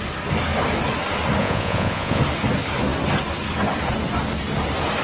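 Pressure-washer jet hissing steadily as it sprays a semi truck's tyre, wheel and fender.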